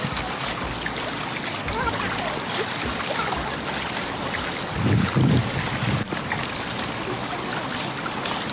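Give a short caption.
Lake water lapping and splashing against the shore and a driftwood log, a steady wash of small-wave noise.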